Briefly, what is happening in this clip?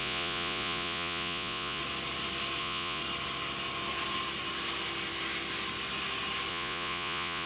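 Sawmill band saw cutting lengthwise through a rubberwood log: a steady hiss of the blade through the wood over the machine's even hum.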